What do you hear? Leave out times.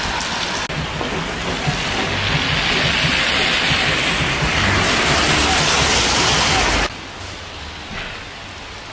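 Steady rain falling on wet pavement and a river.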